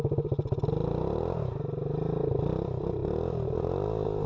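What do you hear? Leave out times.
Small dirt bike's engine running as it is ridden over a gravel road.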